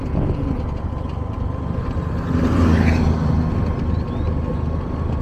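Engine and road noise of a car driving along a paved road, a steady low rumble that swells briefly about halfway through.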